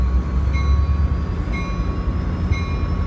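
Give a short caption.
COASTER commuter-train diesel locomotive (MP36PH-3C #3002) approaching and pulling past.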